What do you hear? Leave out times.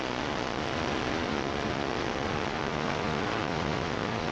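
Mountain torrent rushing over boulders: a steady, unbroken noise of white water.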